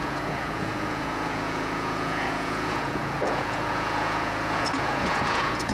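Steady mechanical hum throughout. Near the end come a few sharp metallic clicks and knocks as a filter wrench is worked loose on a spin-on oil filter.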